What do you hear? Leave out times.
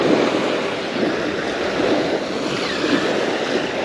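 Small waves breaking and washing up on a sandy beach, with wind on the microphone.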